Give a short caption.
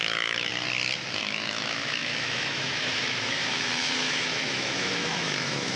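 Several supermoto motorcycle engines racing around a circuit, revving up and falling back as the bikes pass, with many rising and falling pitches overlapping.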